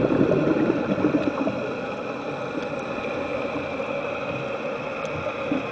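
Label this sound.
scuba bubbles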